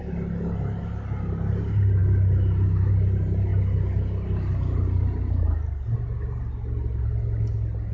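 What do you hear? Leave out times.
Off-road vehicle's engine running under load and revving up and down with the throttle, heard from inside the open cab.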